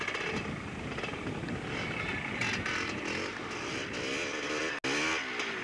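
Enduro dirt bike engines revving hard under load on a climb. The sound drops out abruptly for an instant about four and a half seconds in, and after that a single engine's pitch rises and falls.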